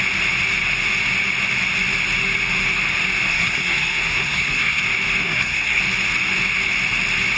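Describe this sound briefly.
Cessna 182 single-engine piston airplane in flight: engine and propeller drone at a constant pitch with a steady hiss of air.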